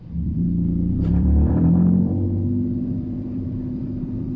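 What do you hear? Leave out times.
Toyota Aygo's 1-litre three-cylinder engine heard from inside the cabin on a drive.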